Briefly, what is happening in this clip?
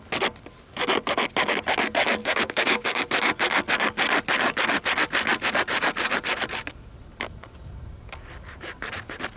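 Hand saw cutting through a pipe with quick back-and-forth rasping strokes.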